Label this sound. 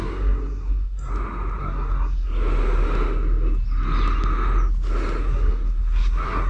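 breathing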